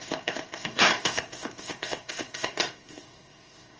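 Tarot cards being shuffled by hand: a rapid run of soft card flicks and riffles, with one louder slap about a second in, stopping about three seconds in.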